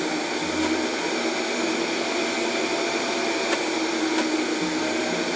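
Countertop blender running steadily at high speed, emulsifying egg and oil into homemade mayonnaise.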